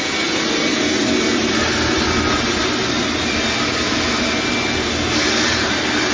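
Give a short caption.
Wet/dry shop vacuum comes on and runs steadily.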